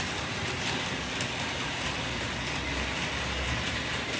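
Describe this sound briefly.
Märklin model train running past on the track.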